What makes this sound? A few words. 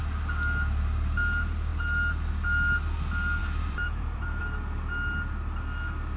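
reversing alarm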